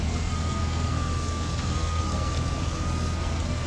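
Steady low drone of fire engines running at a large building fire, under a rushing hiss of flames and hose spray; a thin steady whine comes in shortly after the start.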